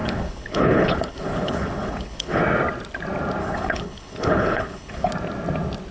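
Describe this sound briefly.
Underwater sound heard through a GoPro 4's waterproof housing: a muffled low wash of water.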